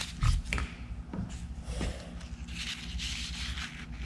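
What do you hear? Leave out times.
Folded origami paper crinkling and rustling as hands flex and handle the models.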